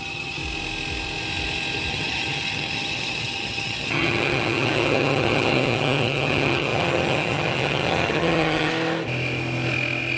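Desktop CNC 1310 mill running: a steady spindle-motor whine over the noise of the end mill cutting a metal block. The sound changes abruptly about four seconds in and again about nine and a half seconds in.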